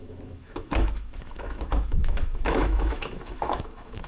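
APC RBC123 battery pack being slid into the battery bay of an APC Back-Ups Pro 1000 UPS. It rubs along the plastic with a low scrape and gives a few dull knocks as it is shoved home onto its connector.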